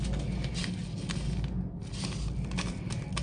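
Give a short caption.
A small packet of vanilla crinkling and tearing as it is handled, opened and emptied into a mixing bowl: a run of short rustles and clicks.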